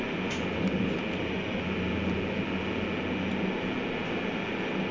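Steady running noise of a train heard from inside the driver's cab as it rolls along the track, with a low drone underneath and a few sharp clicks, the loudest about half a second in.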